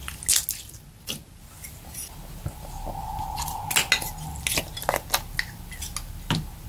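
Slime being stretched, pressed and squeezed by hand, giving irregular sticky clicks and wet pops, the sharpest about half a second in and another about three and a half seconds in.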